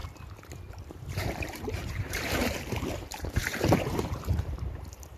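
Kayak paddle strokes swishing and splashing in the river beside an inflatable kayak, a few swells of water noise a second or so apart, over a low rumble of wind on the microphone.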